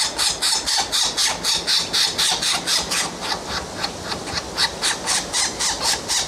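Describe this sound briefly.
European green woodpecker nestlings begging from the nest hole as a parent feeds them.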